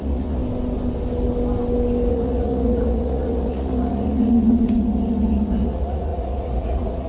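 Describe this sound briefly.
Inside an MTR Tuen Ma Line C-train running through a tunnel and slowing into a station: a steady, loud rumble of wheels and car body.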